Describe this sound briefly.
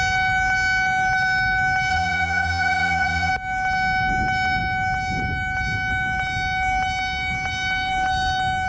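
Level-crossing alarm of the Nippon Signal type sounding as one steady, loud high tone throughout, the warning that the barriers are down for an approaching train. A low rumble runs underneath.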